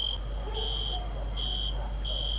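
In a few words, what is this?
cricket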